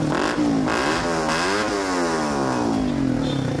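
Motorcycle fitted with a modified open-pipe ('bora-bora') muffler being revved loudly. The engine pitch climbs, peaks twice in quick succession, then slowly falls back over the last two seconds. This loud, unmuffled note is what marks the illegal modified exhaust.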